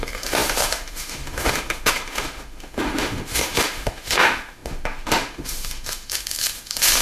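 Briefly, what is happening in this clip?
Hands handling a cardboard trading-card box and crinkling and tearing open sports-card pack wrappers: rustling and crinkling with scattered sharp snaps.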